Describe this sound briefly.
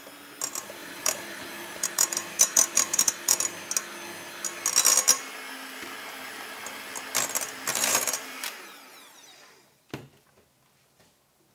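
Electric hand mixer with twin wire beaters whipping caramel into whipped cream in a glass bowl.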